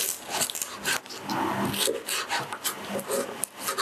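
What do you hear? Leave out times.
Chef's knife slicing peeled ginger on a cutting board: a run of irregular crisp cuts, each ending in a light knock of the blade on the board.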